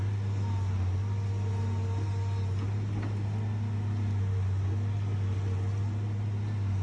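Diesel engine of a tracked log loader running steadily under load as it swings its grapple with logs: a constant low drone with a higher whine that comes and goes. A few sharp knocks sound near the end.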